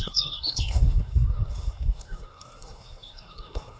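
Wild birds singing in the open: a burst of quick high chirps in about the first second, and short thin whistled notes repeating through the rest. A low rumble with thumps, louder than the birds, fills the first half and then dies away.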